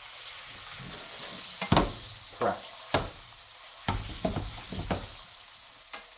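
Steak frying in butter in a frying pan, a steady sizzle. A few sharp knocks and scrapes come between about one and a half and four and a half seconds in.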